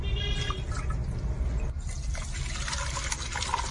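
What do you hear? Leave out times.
Curds and whey ladled and poured from an aluminium kadhai into a cotton cloth over a strainer: liquid splashing and draining through, with scattered clinks of the steel ladle against the pan.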